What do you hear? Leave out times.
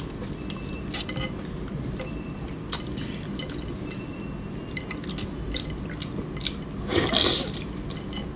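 Close-up eating sounds of raw lobster in a spicy marinade.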